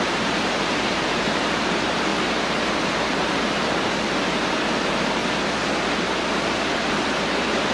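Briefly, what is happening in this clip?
Steady rain: a constant, even hiss with no separate drops or thunder standing out.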